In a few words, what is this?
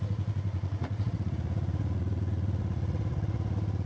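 UTV engine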